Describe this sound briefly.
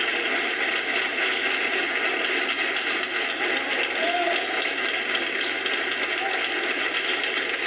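Audience applauding steadily and unbroken, played back through a screen's speaker.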